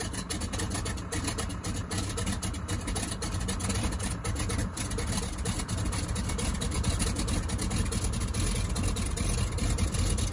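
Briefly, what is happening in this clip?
The DHC-2 Beaver's Pratt & Whitney R-985 nine-cylinder radial engine starting.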